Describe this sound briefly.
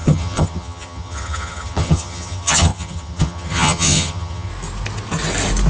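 Knocks and clatter of a plywood board being handled and marked on a wooden workbench.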